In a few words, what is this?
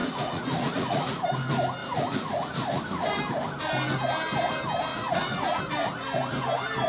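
siren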